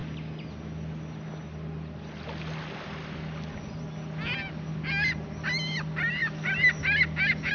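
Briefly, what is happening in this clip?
Geese honking on the lake: a few faint calls.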